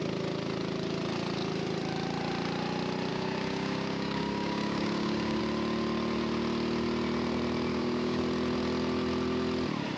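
Racing kart engine accelerating hard, its pitch climbing steadily for several seconds, then the revs falling off suddenly at the very end as the throttle is lifted.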